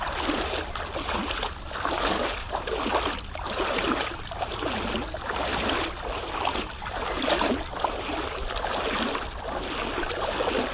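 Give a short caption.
Fast-flowing floodwater rushing and splashing, a steady, irregularly churning noise with a constant deep rumble underneath.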